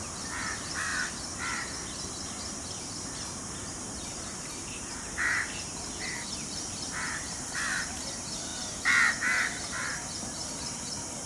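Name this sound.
bird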